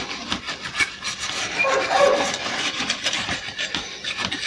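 Paintbrush bristles scrubbing a car-radio circuit board wet with solvent: a faint, irregular scratchy brushing as the brush works over the components.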